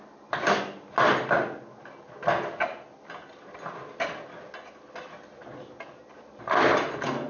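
Metal knocks and clanks from a fertiliser spreader's sheet-steel hopper cone being worked loose and lifted off. There is an uneven run of sharp hits that ring on briefly, the loudest about a second in and about six and a half seconds in.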